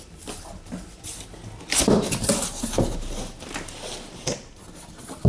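Cardboard shipping box being opened by hand, its flaps scraping and rustling as they are folded back, with a sharp thump near the end.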